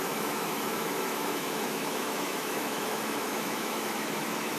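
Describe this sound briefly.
Foam-cutting machine running with a steady whir and a faint hum while a large block of mattress foam is fed through it.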